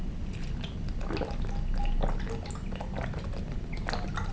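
A man drinking in gulps from a plastic shaker bottle, with short wet liquid sounds and swallows at irregular intervals.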